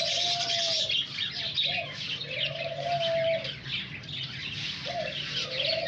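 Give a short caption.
Many caged small birds, budgerigars among them, chirping and chattering continuously.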